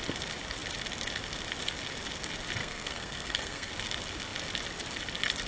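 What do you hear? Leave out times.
Underwater ambience heard through a submerged camera: a steady crackling hiss made of countless tiny clicks, with a few louder clicks standing out.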